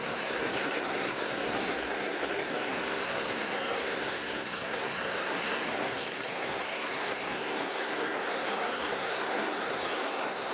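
Immersion blender's motor unit on a chopper-bowl attachment running steadily on turbo, whirring as it purees a thick, sticky date frosting. It cuts off just before the end.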